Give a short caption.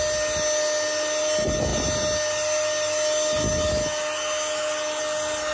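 Battery-powered handheld car vacuum cleaner running steadily with a high motor whine as its nozzle is worked over a carpeted car floor mat.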